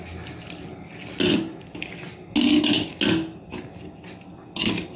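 A spoon stirring and scooping oily mango pickle in a bowl: four short, sudden wet squelches and scrapes, the loudest just past the middle.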